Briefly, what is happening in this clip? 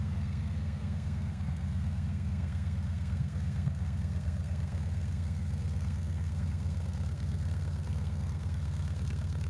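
Trike engine running at a steady idle, with no revving.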